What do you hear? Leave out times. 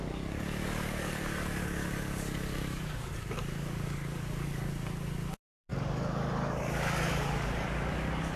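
Motorcycle engine running as the bike is ridden, its revs rising and falling, with wind buffeting the microphone.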